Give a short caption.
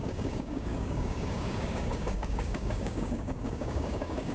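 Freight train cars rolling past: a steady rumble of steel wheels on rail, with repeated clickety-clack as the wheels cross rail joints.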